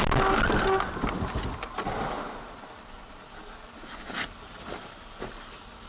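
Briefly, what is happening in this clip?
Car collision heard from inside the dashcam car.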